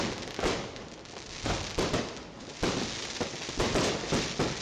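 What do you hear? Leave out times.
Aerial fireworks going off in a dense, nearly continuous barrage.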